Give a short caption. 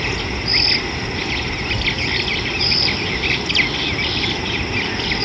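Night insects calling.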